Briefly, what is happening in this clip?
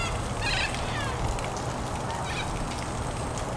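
Steady rain falling, with a few short, high bird calls over it.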